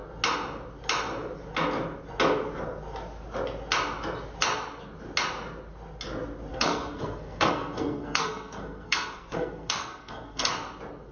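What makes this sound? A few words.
hammer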